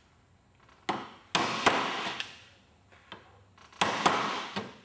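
Hammer striking a wood chisel held upright, cutting down the end of a hinge recess in a timber door jamb. A few sharp blows about half a second in, and another few around three and a half seconds in.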